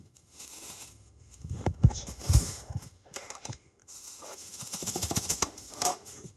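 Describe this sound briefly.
Plastic packaging rustling and crinkling, with clinks and knocks as ceiling-fan blades and small hardware are handled, coming and going irregularly.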